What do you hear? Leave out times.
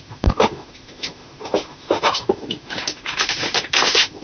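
Irregular rustling, crinkling and light knocks of packaging and small items being handled as a cardboard box of pharmacy products is unpacked.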